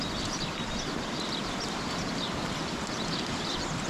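Sheep and goats moving about, with scattered small knocks and short high chirps over a steady hiss.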